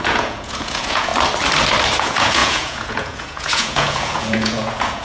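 Plastic packaging crinkling and rustling as a dropper seat post and its cable are pulled out of a clear plastic bag. The crackling is dense and loud, with many sharp crackles.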